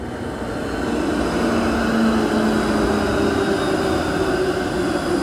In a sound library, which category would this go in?
Sound effects > Vehicles